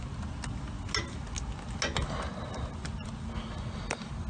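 Sharp clicks of pliers and a spring hose clamp as a vacuum hose is forced onto a turbocharger's compressor housing nipple: two loud clicks about a second apart, then a weaker one near the end, with a few faint ticks between.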